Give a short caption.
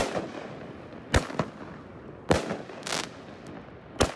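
Legend 'Bumble Bee' 500 g eight-shot firework cake firing: a string of sharp bangs, each with a short echoing tail.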